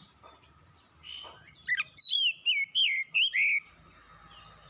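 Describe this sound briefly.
Male Oriental magpie-robin singing.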